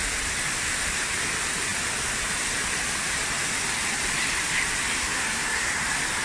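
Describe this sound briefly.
Steady rush of a shallow mountain river running over rocks.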